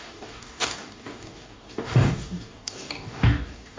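Cutlery and dishes clinking and knocking on a dining table, with two loud knocks about two and three and a half seconds in.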